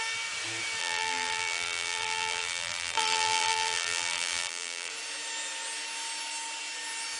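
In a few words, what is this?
CNC router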